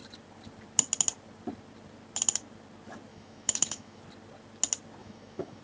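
Computer mouse button double-clicked four times, about a second and a half apart. Each is a quick pair or triple of sharp, faint clicks.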